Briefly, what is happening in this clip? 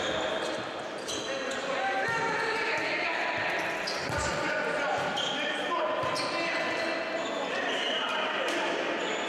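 Futsal ball being kicked and bouncing on the hard indoor court, sharp thuds that echo around the hall, with players shouting to each other throughout.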